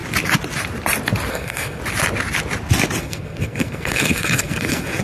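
A hand rummaging through loose soil and dry leaf litter in a freshly dug hole, making scattered crackling and rustling with a denser flurry about four seconds in.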